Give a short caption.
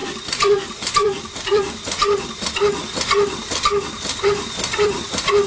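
A 'Super Modern 22' locally built Ruston Hornsby-type single-cylinder horizontal diesel engine running steadily.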